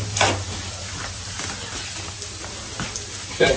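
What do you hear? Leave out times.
Kitchen sink faucet running while hands are washed under it.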